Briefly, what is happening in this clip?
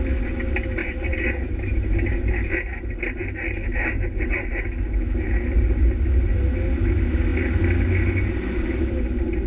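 Onboard sound of a competition vehicle's engine running hard along a gravel track, with rattling from the vehicle and the loose surface. The engine note shifts a few times as it accelerates and changes speed.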